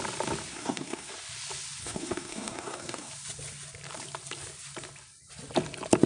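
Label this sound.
sand cement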